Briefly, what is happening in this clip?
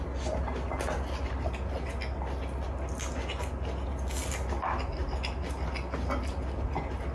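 Close-up eating sounds: chewing.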